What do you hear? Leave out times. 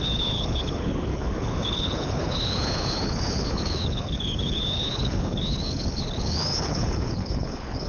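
Airflow rushing over a slope-soaring RC glider in flight, heard from an onboard camera as heavy wind noise.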